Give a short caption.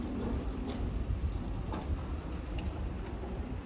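City street background noise: a steady low rumble of traffic, with a few faint clicks.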